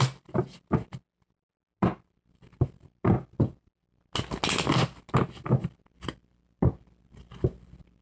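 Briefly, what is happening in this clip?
A tarot deck being shuffled by hand.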